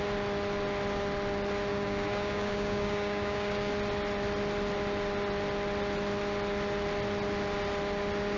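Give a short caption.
RCTimer 5010 630KV brushless outrunner motor on a 4S LiPo, spinning the propeller of an FPV delta wing in flight at steady throttle.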